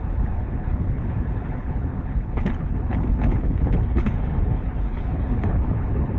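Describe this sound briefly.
Heavy wind buffeting on the microphone of a camera riding along on a road bicycle, with tyre and road rumble.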